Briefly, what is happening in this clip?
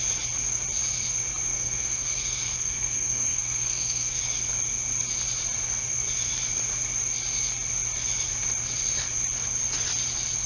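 Night chorus of crickets.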